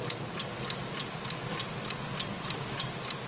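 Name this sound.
ticking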